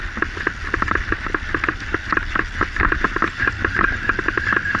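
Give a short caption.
A mountain bike being pulled fast over a rough forest dirt trail, rattling and clattering continuously over roots and bumps, with low rumble on the microphone.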